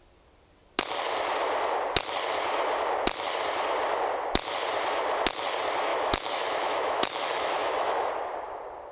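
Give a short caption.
Eight pistol shots.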